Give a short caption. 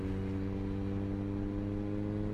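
Suzuki GSX-S1000's inline-four engine heard from the rider's seat at highway speed.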